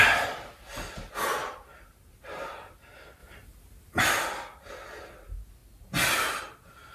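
A person breathing hard from exertion during a set of arm exercises: about five heavy, breathy exhalations a second or two apart, the strongest near the start and about three and a half and five and a half seconds in.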